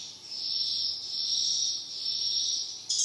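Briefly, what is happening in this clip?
Edible-nest swiftlet calls filling a swiftlet house.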